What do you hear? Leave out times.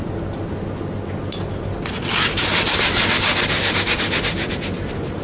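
Paper baking mold full of ganache being shaken back and forth by hand.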